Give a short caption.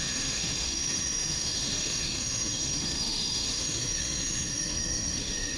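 Freight cars rolling past on steel wheels: a low, steady rumble with thin, high wheel squeal riding over it.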